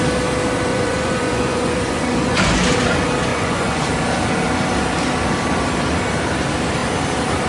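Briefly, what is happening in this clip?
Automatic horizontal hydraulic baler running.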